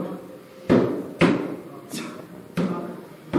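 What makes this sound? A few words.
gym equipment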